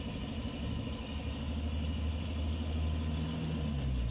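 Air compressor running with a steady low drone, building up air pressure for a leak test; its pitch shifts briefly near the end.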